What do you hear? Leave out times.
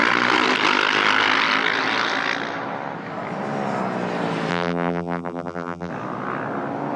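A pack of KTM 690 Duke single-cylinder race bikes at racing speed, several engines droning together.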